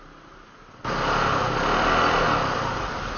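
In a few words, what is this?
engine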